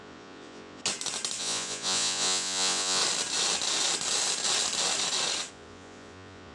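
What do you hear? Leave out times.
Arc welding.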